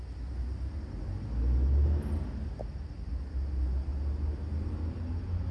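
A low, uneven rumble that swells to its loudest about one and a half seconds in, with a faint click about two and a half seconds in.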